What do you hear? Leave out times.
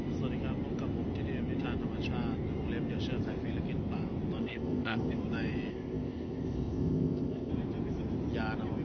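A steady, loud low rumble runs throughout, with a man's voice talking over it in short stretches.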